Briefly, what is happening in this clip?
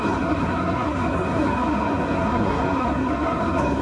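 Cabin sound of an Airbus A320 in its initial climb: a steady jet-engine drone with many held fan tones over a dense rush of airflow.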